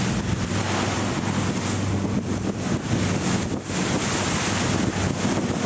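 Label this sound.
wind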